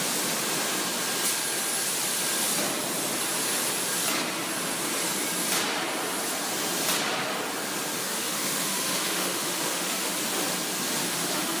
Kuźnia Polska, ul. Górecka, Skoczów, Pogórze, Poland - Heavy Metal Forge Factory
Souds of Forge Factory arond and inside. Recordded on iPhone 5.